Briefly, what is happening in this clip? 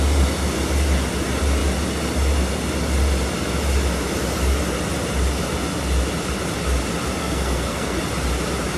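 Freight train approaching and passing close by.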